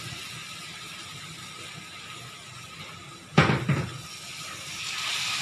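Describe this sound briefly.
Hot water poured from a flask into a plastic bowl and from the bowl into a hot kadhai of roasted semolina and vegetables for upma.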